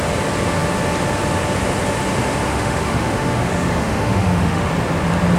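City street traffic: a steady hum of vehicle engines and tyres, with a low engine drone growing louder in the second half.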